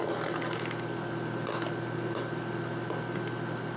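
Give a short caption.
Chef's knife chopping a white onion into dice on a plastic cutting board.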